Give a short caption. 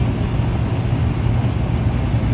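Carrier rooftop package unit running: compressor and condenser fan making a steady drone with a strong low hum, while refrigerant is being charged.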